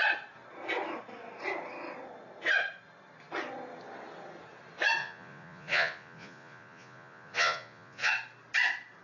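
Small white fluffy dog yapping: about a dozen sharp, high barks, spaced out at first and coming faster in the last few seconds.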